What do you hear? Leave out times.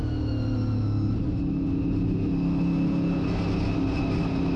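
Late model race car's V8 engine running hard, heard from inside the car, its pitch holding fairly steady with slight rises and dips.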